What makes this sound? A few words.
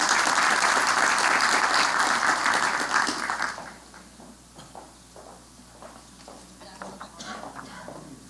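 applause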